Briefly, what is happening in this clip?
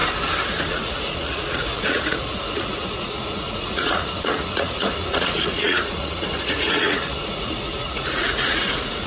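Hand trowel scraping and smoothing wet concrete patched into a floor slab, in short, irregular strokes.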